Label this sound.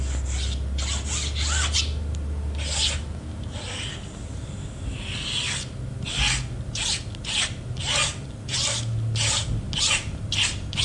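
paper rubbing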